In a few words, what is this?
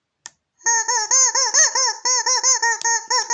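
rubber chicken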